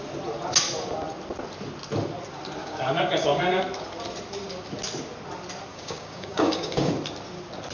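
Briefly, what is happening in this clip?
Voices talking quietly in the background.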